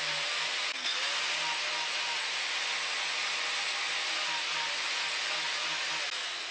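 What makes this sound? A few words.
angle grinder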